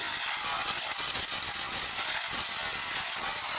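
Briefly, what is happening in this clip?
Compressed-air paint spray gun spraying a coating onto a wooden boat hull: a loud, steady hiss.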